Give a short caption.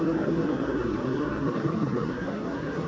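A Seoul Line 1 rheostat-control electric train ('신저항' EMU) running at speed, heard from inside the passenger car: a steady rumble of wheels on rail. Over it runs a steady whine that fades in and out, with a few brief clicks.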